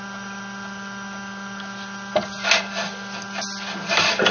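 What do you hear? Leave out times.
Steady electrical hum from a sewer inspection camera rig.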